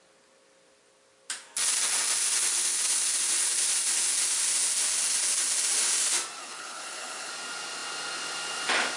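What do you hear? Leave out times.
Arc welding on steel tubing.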